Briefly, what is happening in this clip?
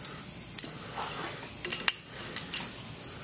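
Scattered light metallic clinks and taps as a hand wrench is handled against the stainless-steel fittings of a pump body.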